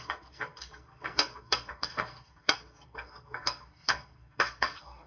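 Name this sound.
spoon stirring pan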